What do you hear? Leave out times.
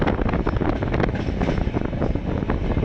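Moving passenger train heard from an open coach door or window: wheels rattling and clicking on the rails, with wind buffeting the microphone.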